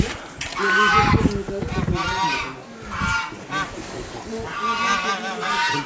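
Repeated honking bird calls in several short bursts, with some low rustling in the first second and a half.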